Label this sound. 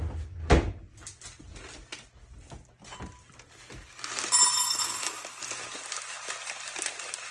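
plastic bag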